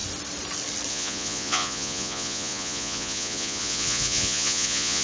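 Shredded cabbage, carrot and beans sizzling in hot oil in a non-stick pan as they are stirred with a spatula. There is a brief knock about one and a half seconds in, and the sizzle grows louder in the second half.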